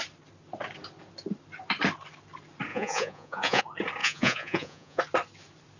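Paper being handled on a work surface: a string of short, irregular rustles and scrapes as paper strips are moved and positioned.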